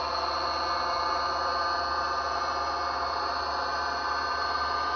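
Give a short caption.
Model train of Rapido Amtrak F40PH locomotives and passenger cars running on the track: a steady mechanical whirring hum with a few constant high whining tones.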